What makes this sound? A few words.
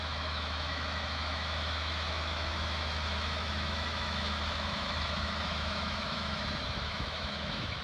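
tractor engine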